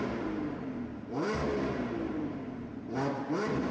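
Lamborghini Revuelto's naturally aspirated 6.5-litre V12 revved while the car stands still. One rev a little over a second in climbs and then falls away slowly, and near the end come two quick blips of the throttle.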